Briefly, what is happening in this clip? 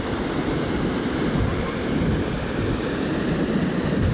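Wind buffeting the microphone over the steady wash of strong surf breaking on a sandy beach.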